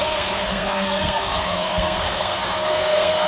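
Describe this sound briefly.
Garuda 1080P camera drone's electric motors and propellers whirring.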